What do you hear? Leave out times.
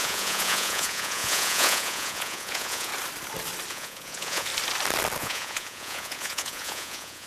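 Stiff saw palmetto fronds rustling and scraping as a person pushes through a dense thicket, with louder swishes now and then.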